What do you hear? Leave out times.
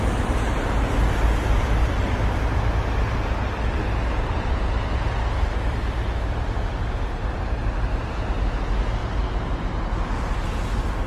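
A steady rush of distant road traffic with a low rumble, swelling slightly for a while before easing off.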